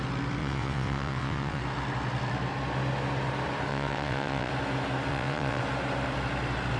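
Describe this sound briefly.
An engine running steadily with a low, even hum that barely changes.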